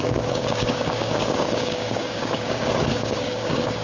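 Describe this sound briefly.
Bissell CleanView vacuum running with a steady motor whine while its hose tube sucks up small hard debris (shell pieces, beads, buttons) from carpet. A constant crackle of rattling clicks comes from the pieces being pulled in.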